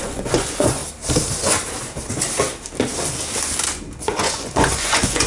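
A cardboard shipping box being opened by hand: flaps pulled apart and a loose cardboard sheet lifted, with irregular scraping, rustling and light knocks of cardboard. There is a sharper knock about four and a half seconds in.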